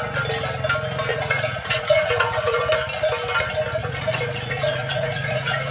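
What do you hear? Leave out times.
Herd of cattle walking along a paved road: many hooves clattering on the asphalt.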